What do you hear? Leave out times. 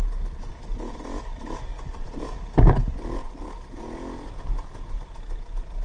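KTM 300 XC-W two-stroke single-cylinder dirt bike engine revving up and down as the bike is ridden along a rough trail, with a few sharp knocks.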